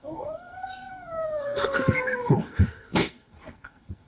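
A kitten's single long, drawn-out meow lasting about two seconds, its pitch rising at first and then slowly falling. A few sharp knocks follow near the end, the last of them the loudest sound.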